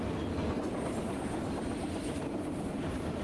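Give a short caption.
Freight train of autorack cars rolling past at close range: a steady rumble of steel wheels on rail, with high-pitched wheel squeal coming and going.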